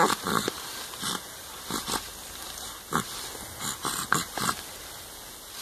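Soft sounds from a 12-week-old baby: a short coo falling in pitch right at the start, then quiet breaths and small mouth noises.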